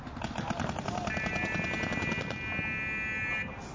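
Paintball markers firing in rapid streams, more than ten shots a second, for about two seconds. Partway through, a steady high-pitched horn tone starts and holds for about two seconds, typical of the signal that ends a point.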